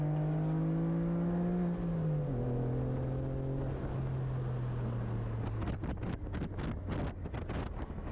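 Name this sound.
car engine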